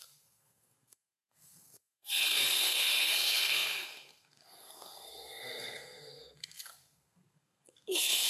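A man breathing hard and deliberately through a push-up plank exercise, timed to each change of hand: a loud, long breath about two seconds in, a quieter one about four and a half seconds in, and another loud one near the end.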